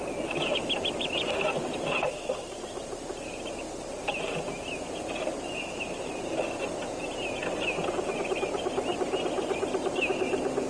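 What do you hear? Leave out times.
Hooded merganser ducklings peeping continuously inside a wooden nest box.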